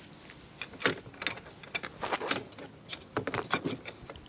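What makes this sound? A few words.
pet carrier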